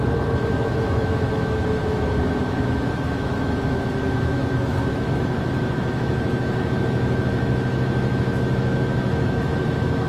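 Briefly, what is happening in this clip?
Cabin noise of a moving bus.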